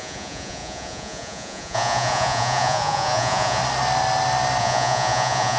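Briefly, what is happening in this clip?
Small quadcopter's electric motors and propellers whining steadily, with a few pitched tones that waver slightly as it hovers and turns.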